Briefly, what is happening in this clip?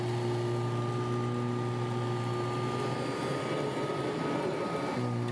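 A 1981 Kirby Heritage 1 upright vacuum cleaner running on carpet: a steady motor hum with a higher whine over it, its pitch stepping up and down a few times as it is pushed.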